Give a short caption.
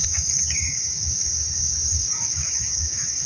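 Steady, high-pitched drone of a chorus of insects, cicadas or crickets.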